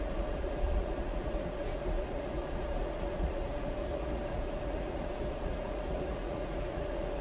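Chinese diesel heater running on whiskey instead of diesel: a steady blower hum with a constant whine. Two short clicks come about one and a half and two and a half seconds in.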